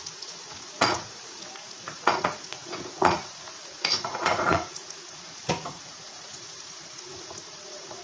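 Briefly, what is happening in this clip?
Pakoda batter deep-frying in hot oil in a kadai, a steady sizzle, with several sharp clinks and knocks of metal kitchenware at irregular intervals.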